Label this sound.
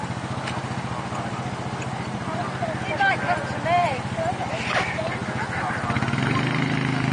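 engine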